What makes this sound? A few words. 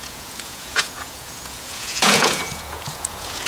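garden fork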